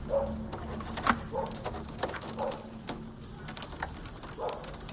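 Bundled black fibre-optic drop cables rustling and clicking against each other and the post as they are pulled apart and sorted by hand, with many short sharp ticks scattered irregularly, over a steady low hum.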